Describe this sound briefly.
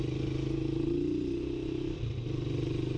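Motorcycle-and-sidecar tricycle engine running steadily while riding along a road.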